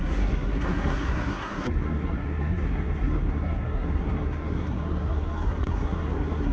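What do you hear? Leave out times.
A moving car's engine and road noise, heard from inside the cabin: a steady low rumble with a steady hum.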